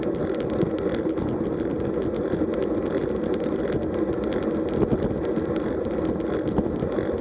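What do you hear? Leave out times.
Steady wind rush and tyre-on-road rumble heard through a camera mounted on a road bike moving at about 40 km/h.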